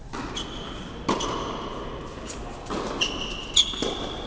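Tennis rally on an indoor hard court: racket strikes on the ball and the ball's bounces echo in the large hall. Several shoe squeaks are heard between shots. The loudest hit comes about three and a half seconds in.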